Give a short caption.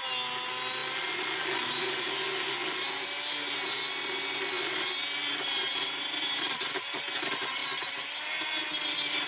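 Handheld angle grinder grinding into steel clamped in a vise: a steady, loud grinding hiss over the motor's whine.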